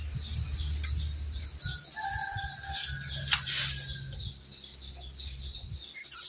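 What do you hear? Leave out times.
Brown-chested jungle flycatcher singing in full voice.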